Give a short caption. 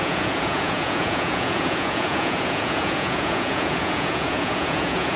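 Heavy rain pouring steadily, an even, unbroken hiss of water on trees and pavement.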